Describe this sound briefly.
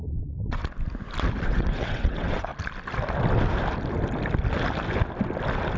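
Whitewater rapid washing over and around a raft, heard partly underwater.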